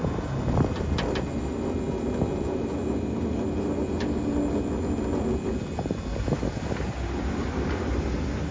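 Steady rumble of a pickup truck on the move, with road and wind noise, heard from the truck bed. Two or three light clicks sound over it, one about half a second in and another about three and a half seconds in.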